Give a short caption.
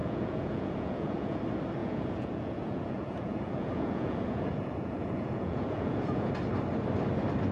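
R68A subway train running on elevated steel track into the station.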